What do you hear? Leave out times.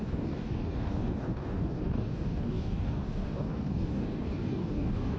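Steady wind buffeting the microphone, a dense low rumble that does not let up.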